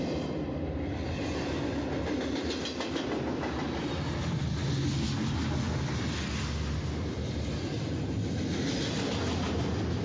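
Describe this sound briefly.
Double-stack intermodal well cars of a freight train rolling past: a loud, steady rumble and rattle of steel wheels on the rails.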